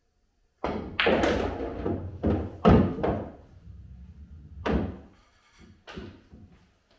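A pool shot on a Diamond pool table: the cue strikes the cue ball, the balls knock together, and the yellow ball drops into a pocket and rolls inside the table with a low rumble. Several sharp clacks and thuds come in quick succession from about half a second in, then a few lighter knocks near the end.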